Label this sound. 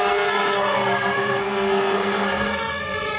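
siren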